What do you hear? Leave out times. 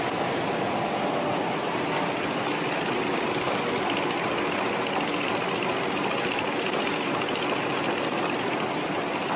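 Fully automatic toilet-roll and kitchen-towel rewinder production line running: a loud, steady machine din with a faint hum of steady tones in it.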